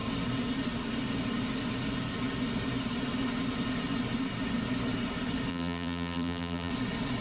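Pink noise test signal played through a car audio system tuned with a Pioneer DEQ-S1000A processor: a steady, even hiss across all pitches, heaviest in the low mids. It is the measuring signal for a real-time analyser check of the system's frequency response after tuning.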